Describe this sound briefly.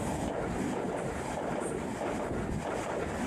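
Southern Class 377 electric multiple unit passing at speed.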